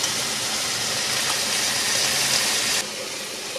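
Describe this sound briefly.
Diced onion and turkey liver frying in oil in a pan.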